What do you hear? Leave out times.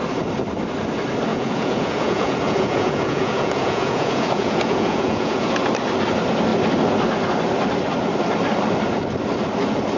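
A steam-hauled train at speed, heard from an open carriage window: the wheels run on the rails and air rushes past, with the exhaust of the locomotive, LNER A4 Pacific 60009 Union of South Africa, further ahead.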